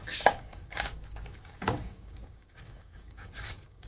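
Light handling sounds of a cardboard trading-card box and a foil card pack: a few short clicks and rustles about half a second, one second and two seconds in, then quieter.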